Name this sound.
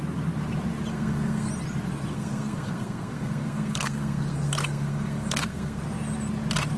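outdoor ambience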